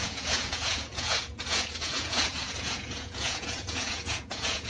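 Pastry brush greasing an aluminium-foil-lined baking tray with ghee: repeated scratchy rubbing strokes across the crinkled foil, about two a second.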